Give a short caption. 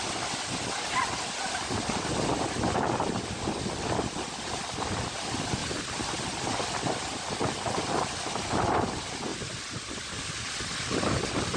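Waterfall and rocky cascading stream rushing steadily, with a few brief gusts of wind on the microphone.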